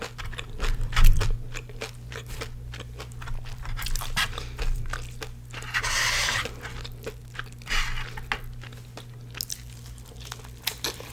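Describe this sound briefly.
Close-miked eating: crisp tortilla chips and a fried birria taco shell crunched between the teeth and chewed. Sharp crunches are scattered through.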